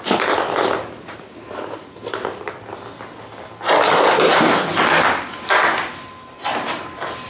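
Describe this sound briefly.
A small toy ball rolling and bouncing along a wooden floor as a kitten bats it, in two long clattering runs of quick ticks with quieter scattered taps between.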